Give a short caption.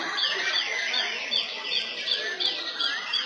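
Several white-rumped shamas (murai batu) singing at once in a dense, overlapping chorus.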